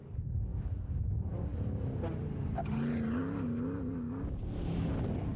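Lifted Jeep Cherokee XJ's engine revving hard under acceleration on loose dirt. Its pitch wavers up and down as the tires spin and bounce, over a constant rush of tire and gravel noise.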